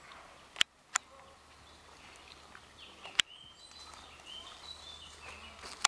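Four sharp single cracks, spread irregularly over several seconds, with birds chirping between them.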